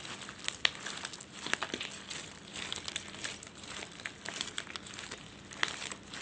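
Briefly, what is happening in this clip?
Red glitter slime packed with foam beads being squeezed and kneaded by hand, giving a run of small crinkly crackles and pops.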